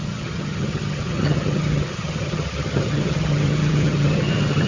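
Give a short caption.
A 125cc motorcycle engine running as the bike is ridden through a shallow, stony river.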